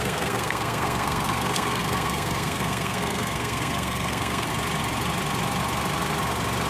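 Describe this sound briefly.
The Mitsubishi ASX's 2.0-litre 4B11 MIVEC inline-four idling steadily, heard from outside the car.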